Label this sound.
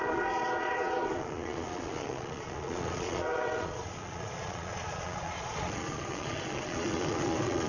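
train horn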